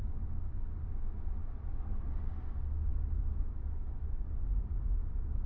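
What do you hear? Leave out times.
Steady low road and engine rumble of a car driving, picked up by a dashcam inside the car.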